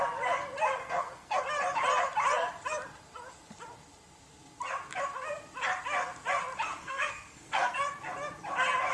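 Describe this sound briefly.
Beagles baying and yipping in quick runs of high-pitched barks.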